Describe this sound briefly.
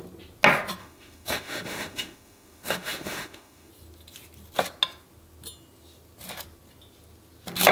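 Kitchen knife cutting on a wooden cutting board.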